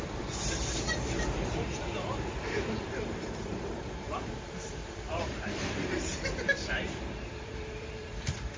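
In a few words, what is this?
train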